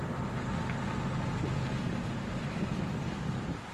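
Steady road and engine rumble of a moving car, heard from inside the cabin, easing a little near the end.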